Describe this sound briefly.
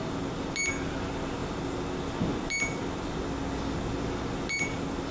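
CADD-Legacy 1 ambulatory infusion pump beeping.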